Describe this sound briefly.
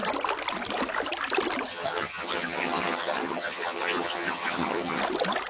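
Gentle lake waves lapping: a steady, even wash of many small splashes with hardly any deep sound.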